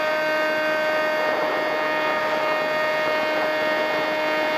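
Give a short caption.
Electric motor and propeller of a Skywalker RC plane (910kv brushless motor) whining steadily in flight, heard from the onboard camera over a hiss of air.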